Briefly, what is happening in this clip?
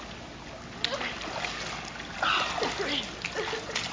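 Pool water splashing and sloshing as a swimmer moves through it and climbs out over the stone edge.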